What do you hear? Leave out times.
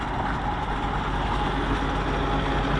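Narrow-gauge train running into the station on the Ravenglass & Eskdale Railway. The running noise grows steadily louder as it comes alongside, with a steady high-pitched tone through it.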